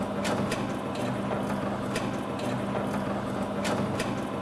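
Dough mixer's electric motor running with a steady hum while its paddle churns flour and water into dough, with irregular sharp clicks from the mixing.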